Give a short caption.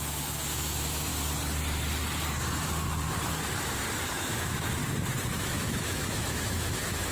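Waterfall cascading down a steep rock face, a steady, loud rush of water.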